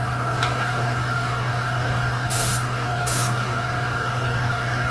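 Airbrush compressor running with a steady hum, and two short hisses of air from the airbrush about two and a half and three seconds in: test bursts while the pressure is turned down to just under 30 psi.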